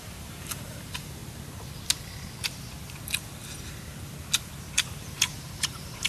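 Sharp, irregular clicks and crackles as fingers pick flesh off a charred grilled pangasius fish and handle rice on a banana leaf, about ten in all, over a steady low rumble.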